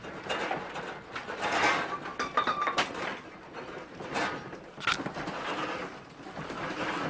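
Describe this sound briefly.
Furniture, shelves and loose household objects rattling and knocking as a room shakes in an earthquake.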